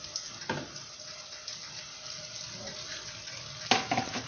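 Beaten egg mixture poured into hot oil in a nonstick wok, frying with a faint sizzle. Two light knocks, one about half a second in and a louder one near the end.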